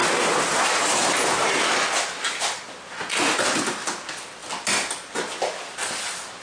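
Cardboard shipping box being opened by hand: packing tape tearing and cardboard flaps scraping, with a few sharp rips about three and five seconds in.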